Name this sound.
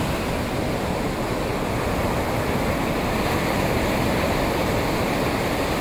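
ambient noise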